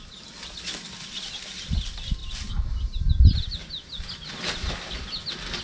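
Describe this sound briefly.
A brooder full of baby chicks peeping continuously in quick, high chirps. Low thumps and rustling in the wood-shavings bedding come through as the chicks are handled.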